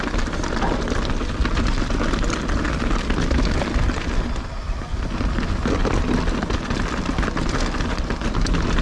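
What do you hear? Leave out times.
Mountain bike ridden over a rough, stony trail, heard from a chest-mounted action camera: a continuous rumble of wind on the microphone under a steady rattle of knocks and clicks from the tyres and bike on the stones.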